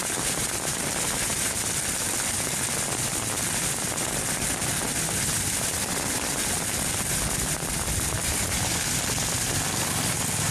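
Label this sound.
rain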